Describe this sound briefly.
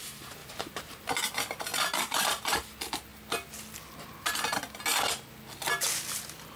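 Stiff push broom bristles scraping across rough concrete in short, irregular strokes, each a brief swish with pauses between.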